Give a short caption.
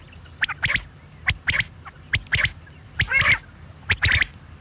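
Quail calling.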